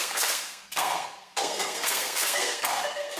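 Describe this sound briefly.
Nerf Rival Phantom Corps Hades pump-action blaster being pumped and fired, firing original Nerf Rival foam balls: a string of sharp shots and plastic pump clacks.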